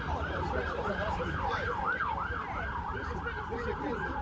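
Emergency vehicle siren in a fast yelp, its pitch rising and falling about four times a second, over a steady low rumble.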